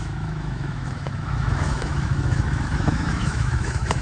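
Off-road enduro motorcycle engine running as a steady low rumble that grows louder about one and a half seconds in.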